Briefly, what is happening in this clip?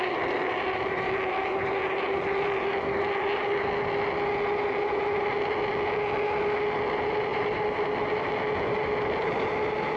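Mountain bike rolling fast downhill on asphalt: a steady rush of wind on the microphone with the hum of the tyres on the road. The hum rises slowly in pitch as the bike gathers speed.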